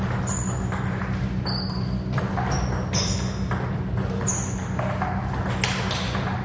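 Table tennis rally: the celluloid ball striking table and bats in short high pings, about one a second, over a steady low hum.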